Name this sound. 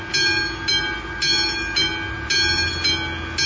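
level crossing bell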